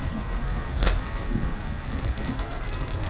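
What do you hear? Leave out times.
Typing on a computer keyboard: a couple of single clicks.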